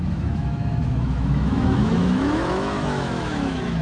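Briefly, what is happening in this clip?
A car engine idling.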